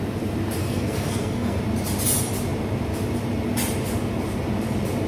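Steady low mechanical hum, with a few soft rustles as the cut halves of a bread loaf are handled on a metal tray.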